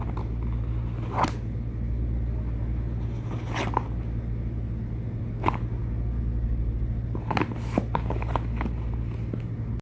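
Cardboard phone-box packaging and its insert handled by hand: scattered clicks, taps and rustles over a steady low hum. The sound cuts out completely near the end.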